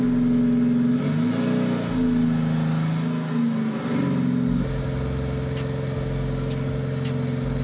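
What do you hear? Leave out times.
The turbocharged Honda Civic's D16 four-cylinder engine, just fitted with a budget eBay turbo kit, runs with its revs rising and falling repeatedly.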